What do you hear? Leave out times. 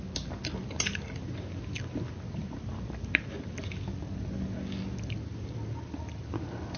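Close-up eating sounds of a seafood boil: chewing, with scattered sharp clicks and cracks as crab shell and mussel shells are picked apart by hand.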